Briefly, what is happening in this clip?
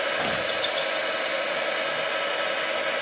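Electric hand mixer running steadily.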